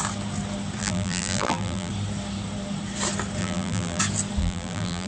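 Cardboard box being handled and turned over: a few brief scuffs and taps at irregular moments, the clearest just under one and a half seconds in, over a faint steady hum.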